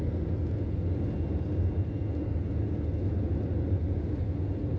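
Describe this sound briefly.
Cabin noise of an Airbus A320-family airliner at takeoff thrust: a steady, deep engine rumble with rushing air, heard from a seat over the wing as the jet leaves the runway and climbs out.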